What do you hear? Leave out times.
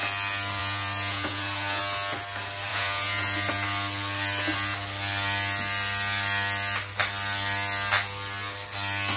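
Corded electric hair clippers buzzing steadily as they cut short hair, the sound swelling and dipping as the blades move over the head, with a few brief clicks.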